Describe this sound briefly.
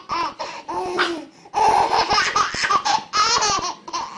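A baby laughing hard, in several bursts of squealing belly laughs with short breaths between.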